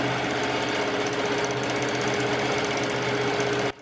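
Melco EMT16X commercial embroidery machine stitching a monogram at 950 stitches per minute, a fast, steady run of needle strokes. It cuts off suddenly near the end.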